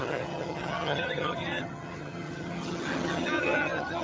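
Haunted-maze soundscape: a loud, steady low drone with high, wavering vocal cries over it, once about a second in and again near the end.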